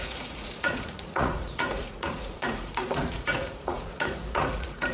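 Spatula stirring and scraping coconut pieces and green chillies in a steel kadai, over a light sizzle of frying in a little oil. The spatula hits the pan about two to three times a second, and each hit leaves the pan ringing briefly.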